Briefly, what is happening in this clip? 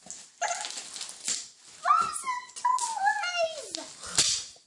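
A young child's excited high-pitched squeals and wordless exclaiming in three bursts, with short crinkles of gift-wrap paper being handled between them.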